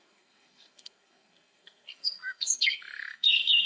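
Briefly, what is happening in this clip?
A songbird singing in five separate phrases with pauses between them. Each phrase is a quick series of repeated high notes, and some end in a lower, buzzy trill.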